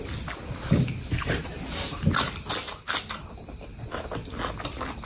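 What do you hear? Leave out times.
Close-miked chewing and wet mouth sounds of eating mutton fat curry with rice.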